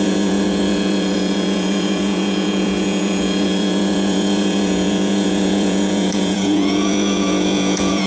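Bosch MUM 5 stand mixer's 1000 W motor switching on and running with a steady hum and whine. Its whine rises in pitch in steps near the end as the speed setting is turned up, with a couple of short clicks.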